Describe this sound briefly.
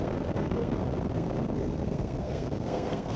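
Loud, steady rush of air buffeting the camera's microphone: the wind of a skydiver's fall.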